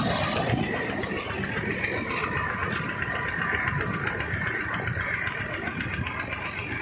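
Belarus tractor's diesel engine running steadily, driving a tubewell pump, with water gushing out of the delivery pipe into the channel.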